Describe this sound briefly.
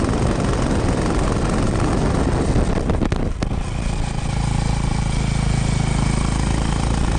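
Honda H'ness CB350's single-cylinder engine and exhaust running steadily under way, heard from the rider's seat, with wind on the microphone.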